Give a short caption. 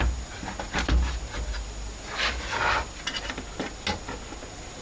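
Scattered clicks, scrapes and light knocks of plastic and metal from an Opel Corsa C car radio head unit being handled and worked at with a thin metal tool.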